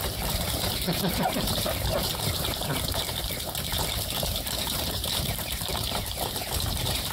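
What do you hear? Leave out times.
A flock of chickens and ducks pecking wheat grain off the ground: many quick pecking taps, with soft clucks now and then.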